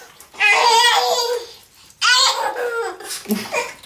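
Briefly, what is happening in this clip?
A baby laughing hysterically in repeated bouts of rapid belly laughter, breaking off briefly and starting again.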